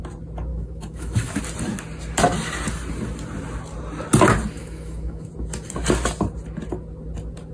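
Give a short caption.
Cardboard shipping box being handled and opened: scattered sharp knocks and taps of the box, with scissors cutting and tearing through the packing tape and cardboard rustling.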